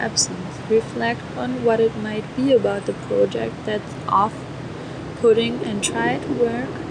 Tauentzienstraße, Berlin, Deutschland - Mobile Reading Room N°3 Postkoloniale Stadtgeschichte Berlins
The reading group Decol_IfKiK was distinguished by the fact that they read different narratives in certain places in Berlin, which for many represent an unknown connection with German colonialism. Places, houses, monuments receive new narratives for a more open discourse about our common colonial past.
at this site, the former News Agency for the Orient (NfO)
Shortly after the outbreak of the First World War in August 1914 was the following November, the founding of the News Office for the Orient (NfO) by the Foreign Office and the Politics Department in the Deputy General Staff. The stumbling block to founding the NfO was a proposal by the diplomat and archaeologist Max von Oppenheim. In order to weaken the enemy forces, especially the British and French, von Oppenheim proposed to stir up insurrection in the British and French colonies of the Near and Middle East.
Berlin, Germany, 10 November